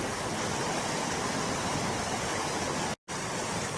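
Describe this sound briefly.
Mountain stream rushing over rocks in shallow rapids, a steady, even roar of water.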